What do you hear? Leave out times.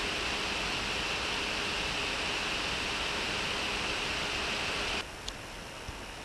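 Steady background hiss with a faint hum, the noise floor of a recording with nobody speaking.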